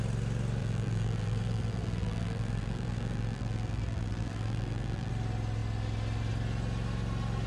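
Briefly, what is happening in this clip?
Sawmill's engine running steadily while a log is milled into lumber.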